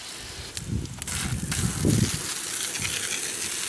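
Garden hose spray nozzle spraying a jet of water onto a car wheel and tire: a steady hiss of spray spattering on the rim, which grows louder about a second in.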